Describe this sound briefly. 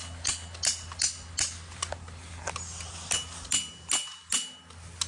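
Hammer striking a steel angle piton set in a drilled hole in rock.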